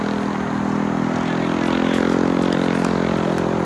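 An engine droning steadily, its pitch drifting slightly about halfway through.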